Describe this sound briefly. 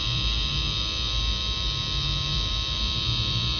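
Tattoo machine buzzing steadily as its needle works red ink into skin.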